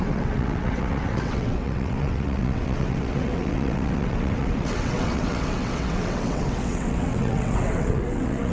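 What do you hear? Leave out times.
Laser cutting machine running while it cuts aluminium sheet: a steady mechanical hum under a broad hiss.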